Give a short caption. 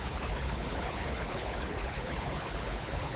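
Steady rushing noise with a deep, fluctuating rumble underneath.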